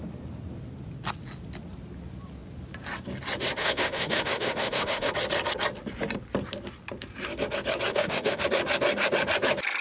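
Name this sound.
hand tool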